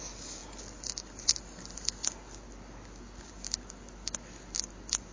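Computer mouse clicking: several brief, sharp clicks scattered over a few seconds above a faint background hiss.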